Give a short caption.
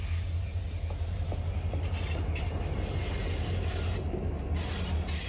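Norfolk Southern diesel freight locomotives passing close by.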